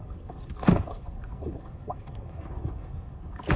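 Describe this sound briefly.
Three sharp knocks and bumps on a bass boat's deck.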